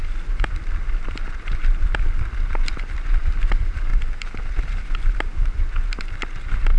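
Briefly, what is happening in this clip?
Mountain bike rolling fast over a gravel and dirt road: tyres crunching and hissing on the gravel, with many small clicks and knocks from stones and the rattling bike. Wind rumbles steadily on the microphone.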